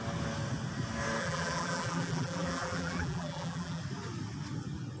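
Steady motor-traffic rumble, with a motor vehicle passing more loudly about a second in.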